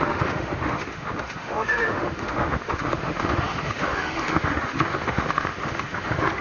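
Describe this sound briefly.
Horse pulling a two-wheeled wooden cart at speed on a paved road: hoofbeats and cart noise mixed with wind on the microphone and a motor running, with voices shouting over the top.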